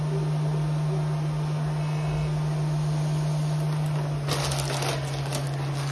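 A steady low hum, with a few brief rustles and clicks about four and a half seconds in as the sensor tubing and a plastic bag are handled.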